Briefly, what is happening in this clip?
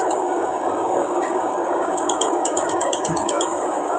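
Forza 160 pulsed laser soldering machine firing.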